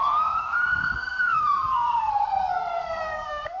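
Ambulance siren wailing: one slow cycle, the pitch rising for about a second and a half and then falling slowly, with a new rise beginning near the end.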